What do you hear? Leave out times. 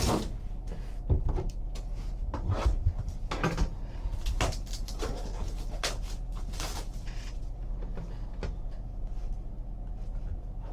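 Upper Deck Exquisite Basketball hobby box and its inner case being opened and handled: scattered clicks, knocks and light rubbing as the lid is lifted and the case is taken out.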